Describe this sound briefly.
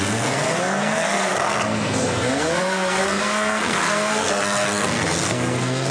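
Several compact demolition derby cars' engines revving up and down at once, their pitches rising and falling over each other continuously as the cars drive and ram about.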